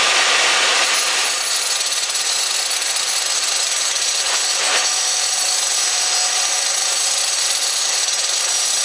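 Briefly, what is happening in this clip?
Angle grinder with a 4½-inch cutoff disc cutting through a piece of steel angle held in a vise.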